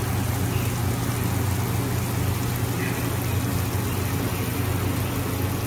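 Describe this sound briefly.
Chicken pieces and oil sizzling steadily in a hot tawa, over a constant low hum.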